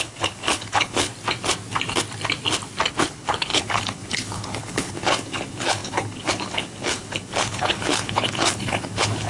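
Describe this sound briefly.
Close-up chewing of seasoned fried chicken with rice.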